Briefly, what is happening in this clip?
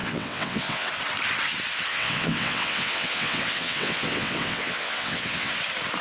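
Pieces of hilsa fish sliding off a metal pan and tumbling into a trough of chopped green papaya.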